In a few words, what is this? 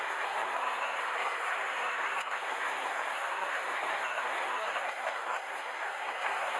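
ocean waves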